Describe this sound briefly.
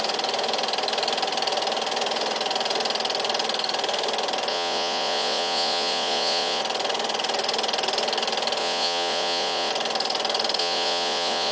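Film projector running through 8mm film: a steady mechanical whir and hum that does not change, with no other sounds over it.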